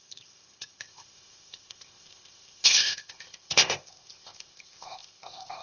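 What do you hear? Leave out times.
Wooden spatula stirring and scraping through mushrooms and gravy in a cast-iron skillet, in short separate strokes.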